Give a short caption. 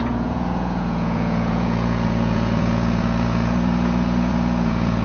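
Kubota U35-4 mini excavator's diesel engine running steadily under hydraulic load as it digs and dumps soil, its note shifting slightly as the arm works.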